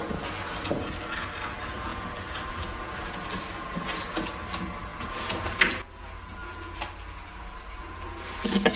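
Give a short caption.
Light wooden clicks and knocks over a steady hum, as a roller is worked along spindlewood stringing to press it into its glued groove in a tabletop.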